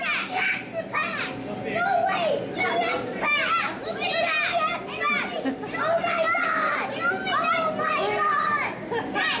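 Several children talking and calling out at once, their high voices overlapping throughout.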